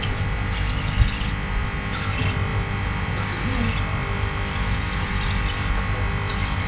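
Boat engine running steadily at a constant pitch.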